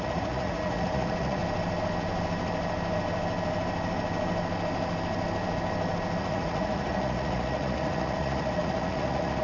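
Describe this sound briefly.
Steady drone of a helicopter's engine and rotor, heard from on board, with several constant whining tones over a dense rumble.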